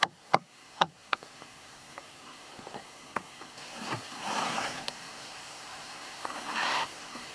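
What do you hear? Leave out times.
Clicks and knocks of a Rolls-Royce's console controls and dials being pressed and turned, scattered irregularly, with a few brief swishes.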